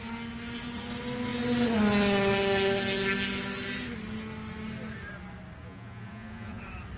Unnamed Road, Derby, UK - British Motorcycle Grand Prix 2004 ... 125 free practice ... contd ...
British Motorcycle Grand Prix 2004 ... 125 free practice ... contd ... one point stereo mic to minidisk ... date correct ... time optional ...